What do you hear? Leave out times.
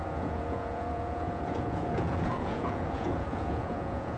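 Running sound of a JNR 115 series electric train, heard inside motor car KuMoHa 115-1557: a steady whine from its MT54 traction motors and gears over wheel-on-rail rumble.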